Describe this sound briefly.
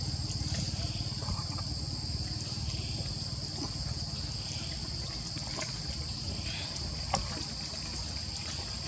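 Steady high-pitched insect drone.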